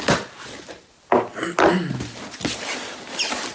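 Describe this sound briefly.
Packing tape on a cardboard shipping box being cut with a small blade.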